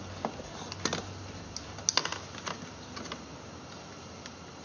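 Plastic door-sill scuff plate being pried up with a plastic trim tool: a series of sharp clicks and snaps as its retaining clips let go, with a pair of clicks about half a second in and more near the end.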